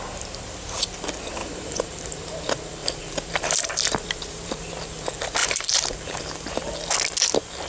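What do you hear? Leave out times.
Close-miked eating: instant noodles slurped and chewed, with irregular sharp crunches and clicks from bitten food and chopsticks.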